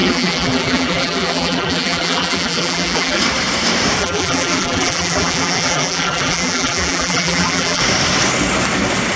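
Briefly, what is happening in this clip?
Model train running on its layout track: the steady running noise of the small locomotive motor and wheels on the rails.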